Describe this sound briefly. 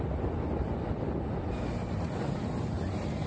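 Touring motorcycle engine running on the road under wind rush.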